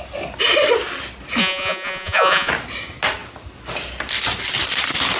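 Dominoes clicking and clattering as they are picked from a loose pile and stood up in a line, the clicks coming thick and fast in the last second or two. Giggling and laughter come in the first half.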